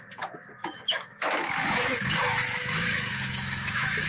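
A small single-cylinder motorcycle engine, a Bajaj Boxer, starts about one and a half seconds in after a few clicks. It catches suddenly and runs on steadily as the bike pulls away.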